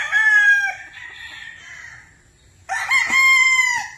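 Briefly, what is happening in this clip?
Several gamefowl roosters crowing, one crow after another.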